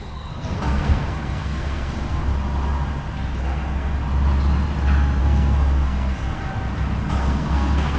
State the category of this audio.
Sound effects > Other